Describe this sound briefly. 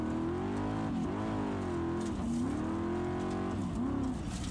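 Formula Offroad buggy's engine revving hard and unevenly, its pitch climbing and dropping again and again as the throttle is worked on a steep sandy hill climb. It is heard from inside the open cockpit.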